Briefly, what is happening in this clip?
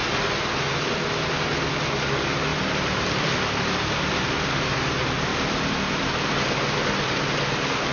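Steady background hiss with a faint low hum, with no distinct events: room noise.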